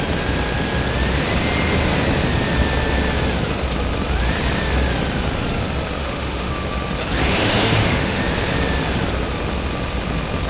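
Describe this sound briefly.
Truck engine running steadily, with a whine that rises and falls in several swells as it revs up and eases off.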